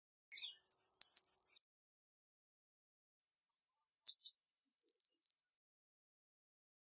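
Eurasian blue tit singing two short, high-pitched phrases a couple of seconds apart. Each starts with thin high notes that step down into a rapid trill, and the second phrase ends in a longer trill.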